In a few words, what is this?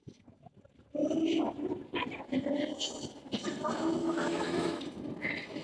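street ambience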